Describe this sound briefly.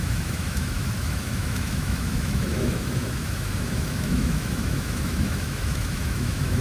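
Steady rain falling, with distant thunder rumbling low underneath and swelling several times.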